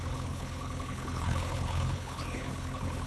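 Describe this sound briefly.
Truck engine sound laid over a toy dump truck being pushed: a steady engine hum.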